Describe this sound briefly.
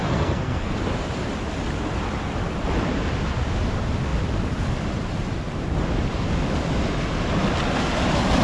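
Sea surf washing and breaking against the boulders of a rocky seawall, a steady rushing noise, with wind buffeting the microphone.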